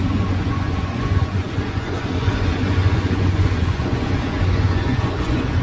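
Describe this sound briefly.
Steady drone of motorbike engines and street traffic, heard from a vehicle moving with the traffic.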